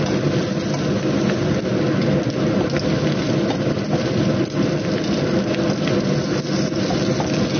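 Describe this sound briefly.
Egg-coated slices of sticky rice cake sizzling steadily in oil in a frying pan, with a steady low mechanical hum underneath.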